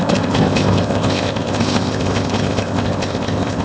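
Floatplane engine and propeller running at low, steady taxiing power, heard from inside the cabin as a steady drone.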